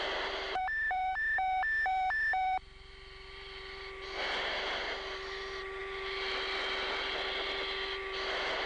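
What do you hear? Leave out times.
Jet cockpit audio on a night approach: a steady electrical hum over engine and air noise, swelling now and then.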